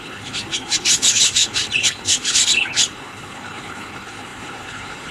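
Caged budgerigars giving a burst of harsh, raspy chatter with a couple of short chirps, lasting about two and a half seconds and then stopping.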